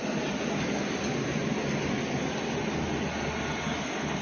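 Passenger coaches of a departing train rolling past on the track: a steady, dense rumble of wheels on rails as the train pulls out of the station.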